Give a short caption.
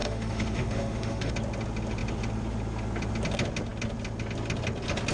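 CAT 304 mini excavator running steadily while it works dirt, with frequent short clanks and scrapes from the bucket and machine.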